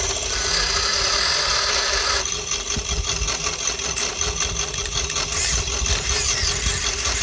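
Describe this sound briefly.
The hydraulic pump of a radio-controlled dump truck runs steadily as the tipper bed slowly lifts on its hydraulic ram.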